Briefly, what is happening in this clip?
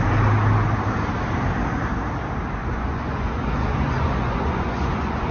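Alstom Metropolis metro train pulling out, its traction motors whining in several tones that rise in steps as it gathers speed.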